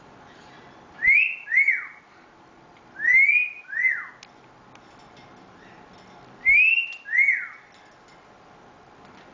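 Whistling: three two-note whistles, each a rising note followed by a falling one, about one seconds in, around three seconds in, and again about six and a half seconds in.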